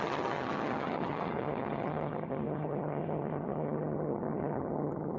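Roar of a large high-power rocket's experimental O6000 motor burning Wimpy Red propellant as the rocket climbs away after liftoff. A steady, loud rushing roar carries a phasing sweep that falls in pitch, and its hiss loses the top end about a second in.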